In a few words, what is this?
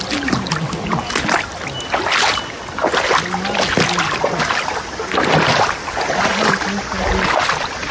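water splashing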